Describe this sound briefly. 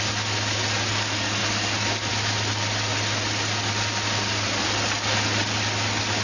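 Large wood bonfire burning: a steady rushing hiss with occasional crackles, over a steady low hum.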